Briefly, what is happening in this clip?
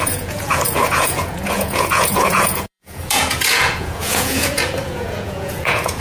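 A stone batta rolled and pressed by hand over roasted eggplant and wet spice paste on a stone sil, giving irregular wet squelching and stone scraping.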